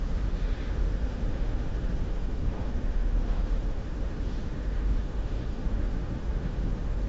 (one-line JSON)
{"title": "Berlin Bürknerstr., backyard window - Hinterhof / backyard ambience", "date": "2021-10-24 19:36:00", "description": "19:36 Berlin Bürknerstr., backyard window\n(remote microphone: AOM5024HDR | RasPi Zero /w IQAudio Zero | 4G modem", "latitude": "52.49", "longitude": "13.42", "altitude": "45", "timezone": "Europe/Berlin"}